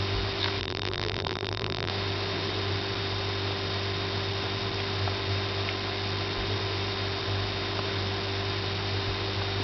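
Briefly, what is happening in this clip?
Calico mother cat purring steadily while nursing her kittens.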